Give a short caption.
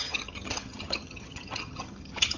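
Close-miked eating: chewing a pan-fried dumpling and slurping ramen noodles, with chopsticks clicking against the plate and bowl in scattered sharp clicks.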